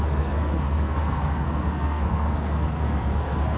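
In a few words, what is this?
engine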